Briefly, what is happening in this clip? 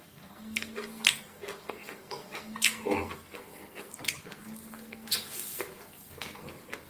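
Close-up eating sounds: chewing and wet mouth smacks, with fingers mixing rice on a stainless steel plate, as irregular small clicks and squishes.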